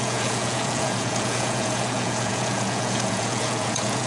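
Sliced red onions and minced garlic cooking in melted butter, sizzling and bubbling steadily, with one sharp click about four seconds in.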